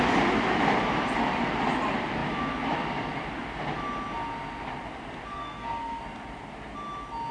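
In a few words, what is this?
train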